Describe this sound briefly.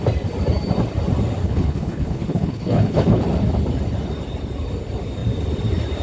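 Saptagiri Express passenger train running round a curve, heard from an open coach doorway: a steady rumble of wheels on the rails with a few irregular clacks over the rail joints and a thin, high wheel squeal.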